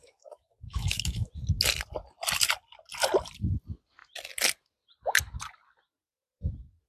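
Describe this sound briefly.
Water splashing and sloshing in irregular bursts, with some crunching.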